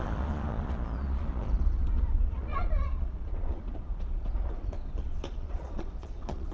Cl., Bogotá, Colombia - Santa Ana park
In this audio you will hear how the Santa Ana park sounds in the afternoon with sounds of birds, cars, children screaming and running, in the distance you can also hear a game of tennis and shots from the practice site of the Colombian army
Región Andina, Colombia